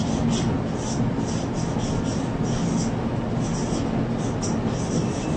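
Whiteboard marker writing on a whiteboard: faint, short squeaky strokes in quick irregular succession.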